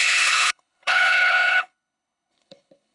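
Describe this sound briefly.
Food processor motor running as it blends eggs and boiled mustard spinach into a green paste.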